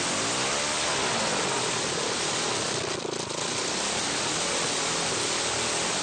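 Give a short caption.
Dirt bike engine running loud and revving up and down as the bike is ridden, recorded close up by a phone taped to the handlebars.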